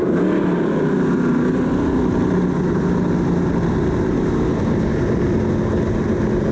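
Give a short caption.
360 winged sprint car's V8 engine at racing speed, heard from the cockpit.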